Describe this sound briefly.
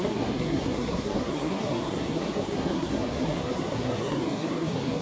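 Steady rush of whitewater pouring over rocks from a spillway into a creek pool, an unbroken, even roar of moving water.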